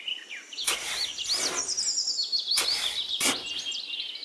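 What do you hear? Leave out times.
Small songbirds chirping and singing throughout.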